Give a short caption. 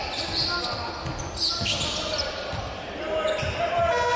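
Basketball bouncing in an arena, with players' and spectators' voices.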